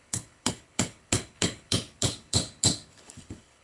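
Small hammer tapping a steel pin into a Winchester Model 94 Angled Eject lower tang assembly: about ten even strikes at roughly three a second, each with a short metallic ring, then a few lighter taps near the end.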